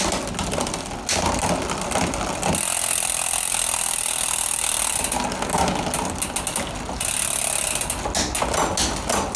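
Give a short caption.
Bicycle drivetrain running on a repair stand, the chain turning over the cassette through a Campagnolo Chorus 9-speed rear derailleur as the freehub pawls ratchet.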